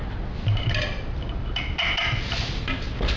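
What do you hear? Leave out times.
Irregular light metallic clinks and scrapes as a hub-motor front wheel is fitted into a bicycle fork and washers and an axle nut are put onto the axle by hand.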